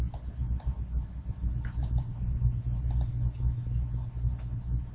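Computer mouse clicks: about seven short, sharp clicks, some in quick pairs, over a steady low hum.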